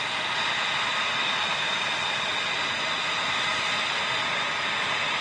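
F-22 Raptor's twin Pratt & Whitney F119 turbofans running steadily at ground idle: a constant jet rush with a high, even turbine whine.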